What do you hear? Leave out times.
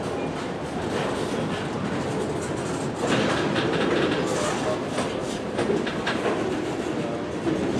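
Freight cars of a passing train rolling by: a steady rumble of steel wheels on rail, broken by repeated clicks as the wheels cross rail joints.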